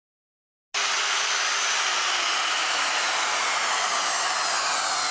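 Handheld electric router with a dovetail bit running loudly, starting abruptly about half a second in, its high whine slowly falling in pitch. It is taking a pass to hog out the dovetail neck pocket of an upright bass.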